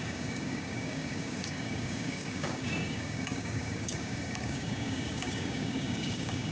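A paratha frying in oil on a large flat griddle: a steady sizzle, with a few sharp clinks of a metal ladle and skewer against the griddle, over a low rumble of street traffic.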